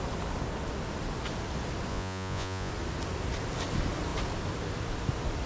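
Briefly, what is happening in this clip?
Steady rushing roar of a waterfall.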